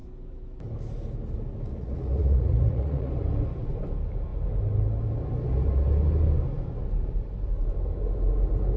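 Neoplan Tourliner coach's diesel engine and road rumble, heard from inside the passenger cabin. It jumps up about half a second in and keeps growing louder as the coach gets under way.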